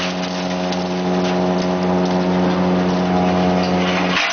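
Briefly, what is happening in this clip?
BRM 600 HD crusher running with a steady pitched hum.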